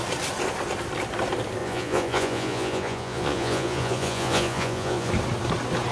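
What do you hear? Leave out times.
A steady low mechanical hum, with scattered light knocks and rustles over it.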